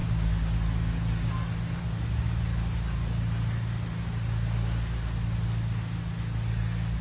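Steady low mechanical hum made of a few fixed low pitches, with a faint even hiss above it.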